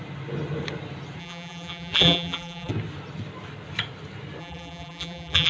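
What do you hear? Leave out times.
Scattered sharp knocks and clicks of kitchen utensils on a worktop while bread slices are rolled flat and the rounds handled.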